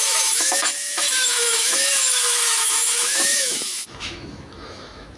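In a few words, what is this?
angle grinder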